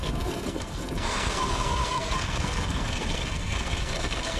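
Electric dirt bike being ridden: a thin motor whine that wavers up and down in pitch over a steady, loud rushing noise.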